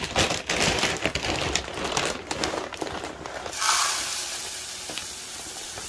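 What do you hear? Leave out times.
Plastic bag of mixed wild bird seed crinkling as it is handled, with loose seed pouring and rustling. It comes in three spells.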